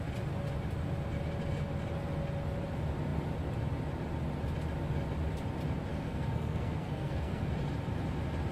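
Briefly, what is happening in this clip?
Cabin sound of a Scania L94UB Lahti Scala city bus cruising at steady motorway speed: a dense engine and road drone with a steady gear whine from its ZF Ecomat 5HP502C automatic gearbox.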